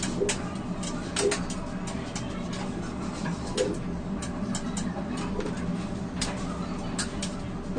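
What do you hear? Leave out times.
Light clicks and taps from fondant cake decorations being handled and pressed onto a cake, over a steady background hum.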